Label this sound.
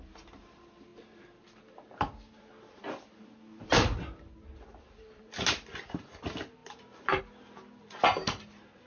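axe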